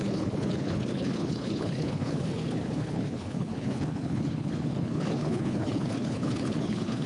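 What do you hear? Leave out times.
A procession of motorcycles, mostly Harley-Davidson V-twin cruisers, riding slowly past one after another, their engines running in a steady, overlapping drone.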